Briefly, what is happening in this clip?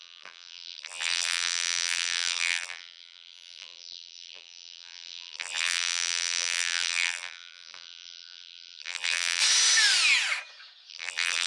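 DeWalt 60V Flexvolt DCS578 brushless cordless circular saw making about ten short cuts through thin tree branches. Each time the motor whines up, cuts briefly and winds down quickly under its electric brake.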